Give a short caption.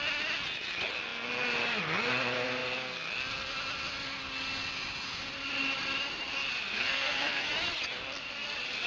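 Traxxas T-Maxx radio-controlled monster truck's small nitro engine running, its high-pitched whine repeatedly rising and falling as the throttle is opened and closed.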